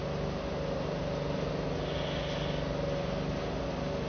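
A steady mechanical hum with a hiss, holding two fixed low tones without change.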